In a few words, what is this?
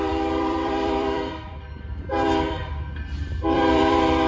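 train horn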